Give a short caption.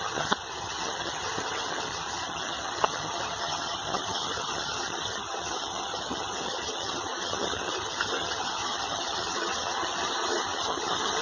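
Water rushing and splashing steadily where a pipe spills into a small concrete creek channel.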